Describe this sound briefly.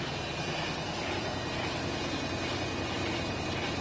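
GE top-loading washing machine in its spin cycle, the drive motor and basket turning at high speed with a steady low hum over a rushing noise.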